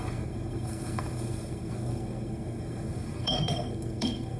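Metal measuring spoon clinking a few times against a glass mason jar, with a short ringing after each tap, as a spoonful of sugar is tipped into the water. The clinks come about three and a half to four seconds in, over a faint steady hum.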